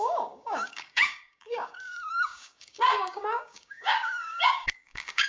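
Yorkshire terrier giving a string of about ten short, gliding yaps and barks, with one longer drawn-out whine partway through: demanding vocalising, which the owner takes as the dog wanting something, perhaps to eat again.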